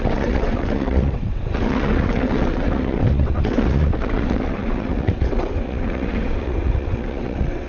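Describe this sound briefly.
Mountain bike riding along a dirt singletrack: wind buffeting the microphone and knobby tyres rolling and rattling over dirt, rocks and roots.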